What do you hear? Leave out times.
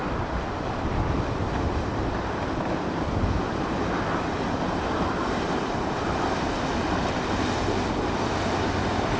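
Motorboat engines running under way, with water rushing and splashing from their wakes in choppy current.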